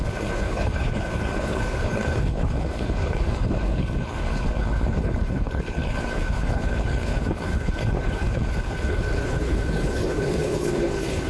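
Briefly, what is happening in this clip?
Wind rushing over the microphone of an electric bike cruising at about 50 km/h, with the steady high whine of its 48 V mid-drive motor running at top speed.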